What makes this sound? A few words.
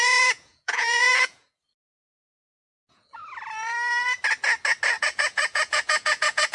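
junglefowl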